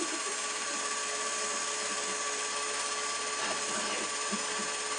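Home-movie film projector running: a steady mechanical whirr with a constant whine.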